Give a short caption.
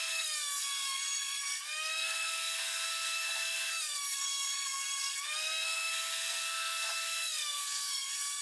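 Benchtop thickness planer running.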